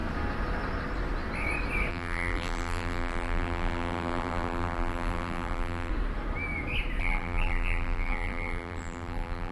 two bells competing... ambience notably quieter due to stay-at-home... beyond corona, both bells happen to be in need of repair or reset...
Nordrhein-Westfalen, Deutschland, April 2020